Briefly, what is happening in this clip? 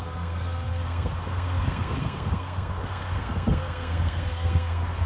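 Caterpillar 320 excavator's diesel engine running steadily under load.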